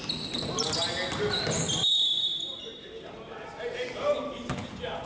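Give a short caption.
Indoor basketball game sounds in a large gym: voices calling out across the court, with a basketball bouncing on the hardwood floor.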